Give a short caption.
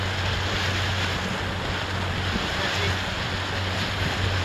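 Wind buffeting the microphone over rushing water on a boat.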